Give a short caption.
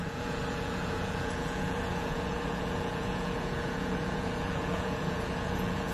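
Steady hum of a Mexico City Tren Ligero light rail car, with a few fixed tones from its electrical equipment over a low rumble.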